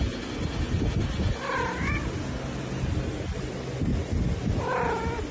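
Domestic cat meowing twice, short calls that rise in pitch, about three seconds apart, over soft low rustling and thumps.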